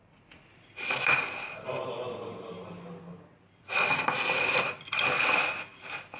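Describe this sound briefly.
A glass bowl of raw shrimp being handled and shifted on a counter.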